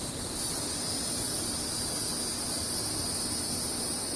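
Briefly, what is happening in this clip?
Steady outdoor ambience dominated by a high insect chorus.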